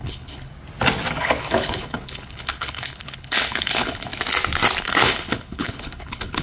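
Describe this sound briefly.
A trading-card booster pack's foil wrapper crinkling and being torn open by hand.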